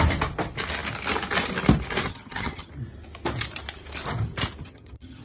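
Irregular clicks and knocks with paper rustling, from a printer-scanner's lid being worked and paper wrapping being handled. The sound cuts off abruptly near the end, leaving a few fainter clicks.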